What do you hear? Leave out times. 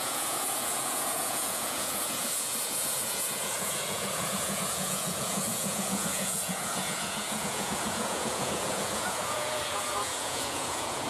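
Southern Railway Q class 0-6-0 steam locomotive No. 30541 passing with a brake van, working steam, over a steady drone whose pitch glides slowly throughout.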